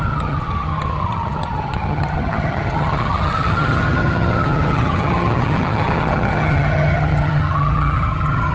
Tianxiang Rd., Taipei City - Small streets
walking in the Tianxiang Rd.Traffic Sound, Binaural recordings, Zoom H4n+ Soundman OKM II